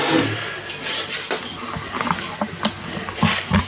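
Sheet-metal top cover of a test instrument scraping as it slides off, fading in the first half second. A few light clicks follow, and a low thump near the end as the cover is handled.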